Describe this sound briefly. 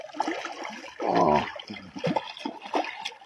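Hooked common carp thrashing and splashing at the water's surface as they are dragged in to the shore on a handline, in an irregular run of splashes.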